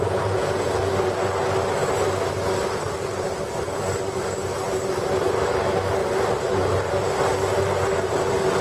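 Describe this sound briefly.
AugustaWestland AW139 helicopter with twin turboshaft engines running on the ground, main and tail rotors turning, before lift-off. A loud, steady engine and rotor sound carries a thin, high turbine whine.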